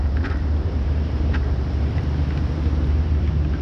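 Steady low wind rumble on the microphone over running river water, with a few light clicks as a cast net and its lead weights are lowered into a plastic bucket.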